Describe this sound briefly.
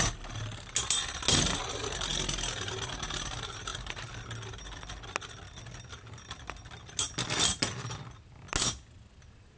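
Two metal Beyblade spinning tops, Diablo Nemesis X:D and Kries Cygnus 145WD, whirring across a plastic stadium floor and clashing again and again with sharp metallic clinks. The spinning noise fades as the tops lose speed.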